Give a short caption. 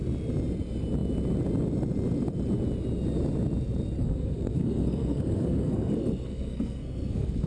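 Steady low rumble on a small fishing boat at sea: wind buffeting the microphone over the drone of the boat's engine.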